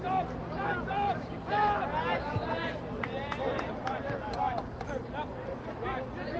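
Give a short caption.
Players and spectators calling and shouting across an outdoor soccer field during play, indistinct and at a distance, over a steady low hum.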